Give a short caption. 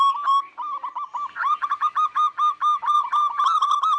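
Zebra dove (perkutut) singing.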